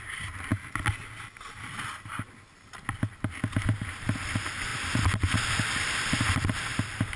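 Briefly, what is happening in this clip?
Snowboard sliding and carving down a powder chute: a steady hissing rush of the board over snow, broken by frequent sharp knocks and low thumps as it hits bumps.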